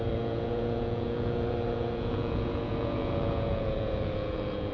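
Honda XR 250 Tornado's single-cylinder four-stroke engine running at a steady cruise, its pitch easing slowly down in the second half as the throttle comes off, over wind rumble on the helmet microphone.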